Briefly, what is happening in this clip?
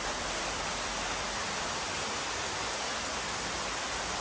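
Water running and splashing steadily down the rocks of an indoor holy-water fountain, the spring that is called miraculous.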